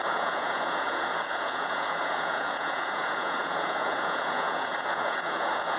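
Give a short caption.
Sikorsky S-92 helicopter running on the deck with its rotors turning: a steady mix of turbine engine whine and rotor noise.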